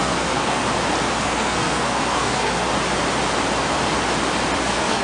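Steady, even background hiss with no distinct sounds in it.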